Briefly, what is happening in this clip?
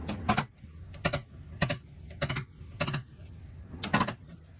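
Sheet-metal dent repair on a Toyota Tundra's dented steel door.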